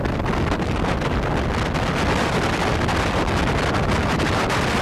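Wind rushing and buffeting the microphone aboard a rigid inflatable boat under way, with the rush of the boat through the water beneath it.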